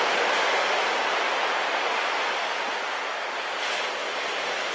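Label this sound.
ocean surf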